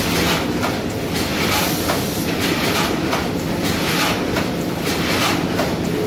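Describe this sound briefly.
XY-MY-1500 automatic flat die-cutter and creaser running as it cuts corrugated cardboard sheets: a steady mechanical drone with a rhythmic clacking from its cycling.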